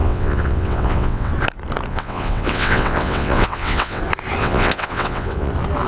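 Ice hockey skates scraping and carving on the ice, with sharp clicks of sticks on the puck, mostly from about one and a half seconds in.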